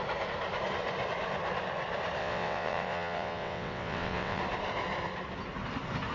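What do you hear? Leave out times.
A South African Railways Class NGG16 narrow-gauge Garratt steam locomotive working hard with a loaded train. Its exhaust and running gear make a steady, continuous rush, with the wagons rolling behind.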